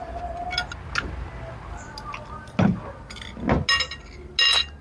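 Chopsticks clicking on a plate, then the plate set down on a table with two sharp knocks, followed by two short ringing clinks.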